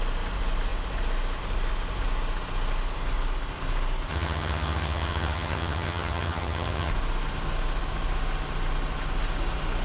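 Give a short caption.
Semi-truck's diesel engine running steadily at low revs, heard from inside the cab as the tractor-trailer is eased slowly into a parking spot.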